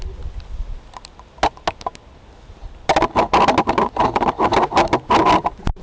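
Wind buffeting the microphone, with scattered raindrops tapping on the camera. About two and a half seconds in, the tapping turns into a dense, rapid patter of drops hitting the camera.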